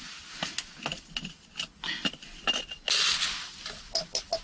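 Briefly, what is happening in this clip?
Light handling clicks and knocks as ground coffee is tipped from a cordless grinder's catch cup into a paper filter.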